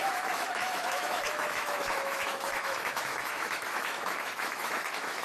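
Audience applauding, with a couple of long held calls over the clapping during the first three seconds.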